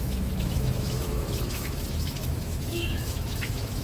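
Paintbrush scrubbing cleaning solution over a diesel engine's aluminium rocker cover and intake manifold: wet brushing strokes over a steady low hum.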